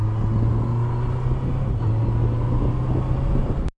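Honda motorcycle engine running at steady revs with a low, even note as the bike rides along. The sound cuts off abruptly near the end.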